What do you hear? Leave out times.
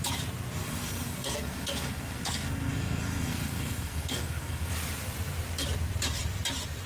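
Metal spatula scraping and clanking against a steel wok as noodles and vegetables are stir-fried, over a steady sizzle.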